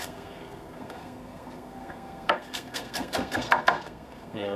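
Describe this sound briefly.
Chef's knife slicing a carrot on a wooden chopping board: quick runs of sharp knocks as the blade strikes the board, with pauses between the runs.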